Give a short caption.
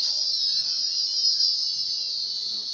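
Small quadcopter drone's propellers whining in flight, several high pitches wavering against each other as the motors change speed.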